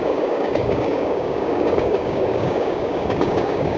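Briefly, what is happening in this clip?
Passenger train running at speed, heard from an open carriage window: a steady, loud rumble of wheels and running gear with wind buffeting the microphone, and faint clicks from the rail joints.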